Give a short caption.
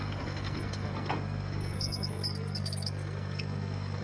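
John Deere mini excavator's diesel engine running, its speed stepping up and down a few times.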